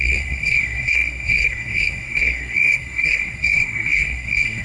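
Cricket chirping in an even rhythm, about three chirps a second.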